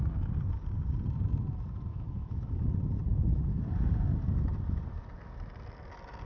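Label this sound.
wind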